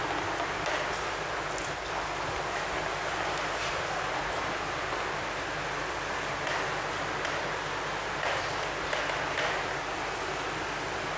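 Whiteboard eraser wiping marker writing off the board in short strokes: faint, scattered rustling swipes and light taps over a steady background hiss.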